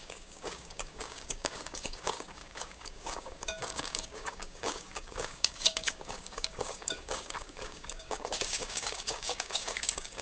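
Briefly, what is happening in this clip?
Close-miked eating sounds: crunchy chewing, with dense small clicks of chopsticks stirring and picking at sauce-dressed shredded vegetables in a glass bowl.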